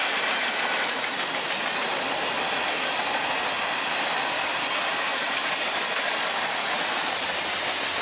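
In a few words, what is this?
freight train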